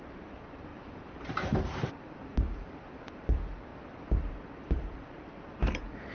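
A brief rustle, then five footsteps, evenly paced at a little under one a second.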